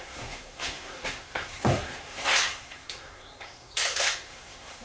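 A handful of short, sharp knocks and thumps from objects being handled, the loudest about two seconds in, with quieter rustling and shuffling between them.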